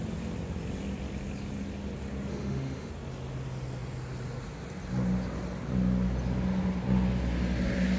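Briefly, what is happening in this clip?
Road traffic, a steady low rumble of vehicle engines.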